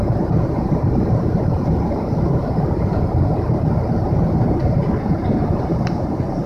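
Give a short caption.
Steady low rushing cabin noise of a Boeing 777-300ER in flight: airflow and engine noise heard from a passenger seat.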